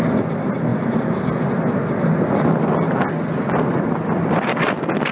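Car ferry under way, its engines droning steadily, with wind buffeting the microphone in gusts that grow stronger near the end.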